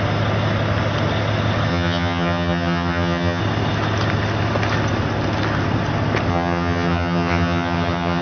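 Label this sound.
engine drone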